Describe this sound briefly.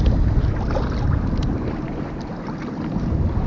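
Wind buffeting the microphone with a low rumble, mixed with small clicks and knocks from hands unhooking a small pollock from a lure.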